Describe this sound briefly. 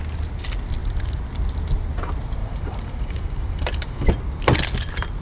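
Scattered clicks and knocks over a steady low rumble.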